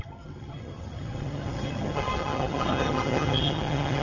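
City street traffic: vehicle engines and tyres, growing louder as cars pass close by.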